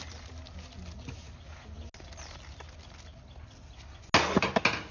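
Handfuls of sliced onions dropped onto raw beef in a large aluminium pot: a soft rustle, then a loud burst of small impacts lasting under a second, about four seconds in, over a steady low outdoor hum.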